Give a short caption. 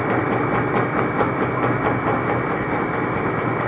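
Honey extractor running.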